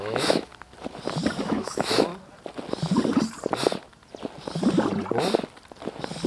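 The foot pump on a NEMO Helio Pressure Shower's water tank being stepped on again and again, pumping air in to pressurize the tank. There are about four strokes, one every second and a half or so. Each stroke is a rising squeaky push of air ending in a short sharp puff.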